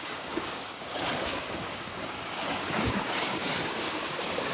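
Sea waves washing and splashing against the rocks of a seawall, with wind buffeting the microphone and a low thump about three seconds in.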